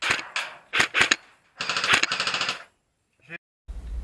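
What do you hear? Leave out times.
Several short bursts of rapid automatic fire from a replica gun.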